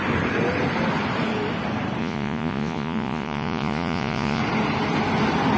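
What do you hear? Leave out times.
Highway traffic passing close by.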